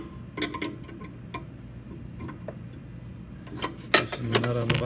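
Steel open-end wrenches clicking and clinking against a brass valve fitting and against each other while its nut is loosened. The sharp metallic ticks come at irregular moments, with a louder clank about four seconds in.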